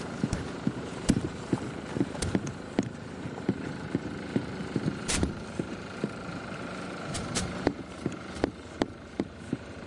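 Footsteps on dry dirt and knocks from a hand-held camera being carried across uneven ground, irregular and a couple per second, with a louder thump about halfway, over a steady background hum.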